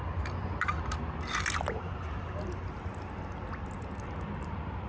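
Small die-cast toy car dropped into a swimming pool: a sharp splash about half a second in and a second plop just after, followed by faint ticks over a steady low hum.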